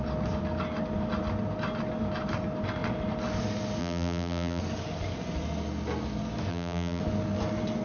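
Steady machine hum of a restaurant kitchen's fans and gas range, with a constant mid-pitched whine and a few light clicks of cookware. About three and a half seconds in, a steady hiss joins the hum.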